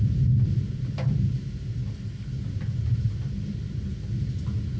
berlin, friedelstraße: backyard window - the city, the country & me: backyard window, thunderstorm
thunderstorm, rain, recorder inside of a double window
the city, the country & me: may 26, 2009
99 facets of rain